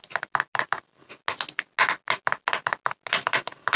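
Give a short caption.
A spoon clicking and scraping against a ceramic bowl while flour is stirred into oil to make a thick paste.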